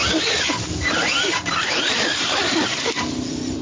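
Electric drive of an Axial Ryft RBX10 RC rock bouncer whining, its pitch rising and falling about five times as the throttle is blipped. The whine stops about three seconds in.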